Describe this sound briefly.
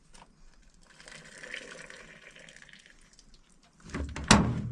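Wet vegetable strips scooped from a steel cooking pot with a metal slotted spoon and dropped into a plastic bowl: water dripping and splashing, broken by several sharp clanks and scrapes of the spoon against the pot.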